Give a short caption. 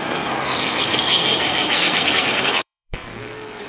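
Forest ambience with birds chirping in quick sweeping notes over a thin, steady high tone.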